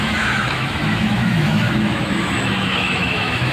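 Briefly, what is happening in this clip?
Cars driving slowly past one after another: a steady mix of engine and tyre noise from the passing traffic.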